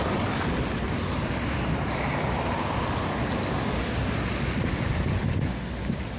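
Wind rumbling and buffeting on the microphone over a steady outdoor rushing noise.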